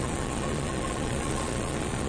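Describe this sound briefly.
Steady, even rushing noise with a faint low hum underneath, unchanging throughout: railway platform ambience under a large station roof.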